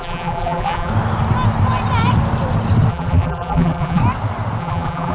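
A horse's hooves thudding on the ground a few times at an irregular pace, over a steady low rumble.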